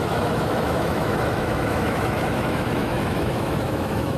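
Fire engine running its pump while its deck gun shoots a large water jet: a loud, steady rush of engine noise and spray.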